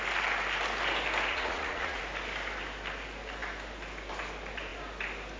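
Congregation applauding: a steady clatter of many hands clapping that eases off a little in the second half.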